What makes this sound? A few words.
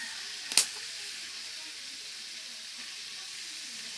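frying food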